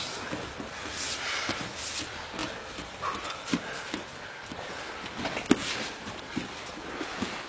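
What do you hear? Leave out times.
Two jiu-jitsu grapplers rolling on gym mats.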